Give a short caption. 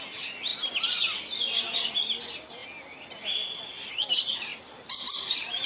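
A flock of rainbow lorikeets calling.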